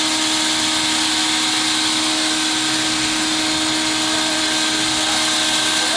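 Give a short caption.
Electric air blower running steadily with an even hum and rush of air, inflating a clear plastic water-walking ball.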